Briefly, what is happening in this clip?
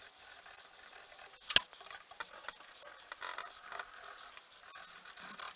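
Metal scribe scratching along a steel blade blank coated in layout fluid as it traces around a paper template: faint, high-pitched scraping in short, uneven strokes.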